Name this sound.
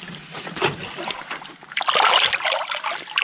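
fish splash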